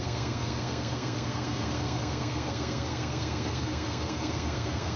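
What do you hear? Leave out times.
Bharat Benz sleeper coach driving, heard from the driver's cabin: a steady low engine and road hum.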